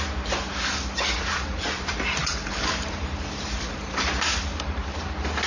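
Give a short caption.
Someone rummaging through drawers and cupboards: soft scrapes and knocks.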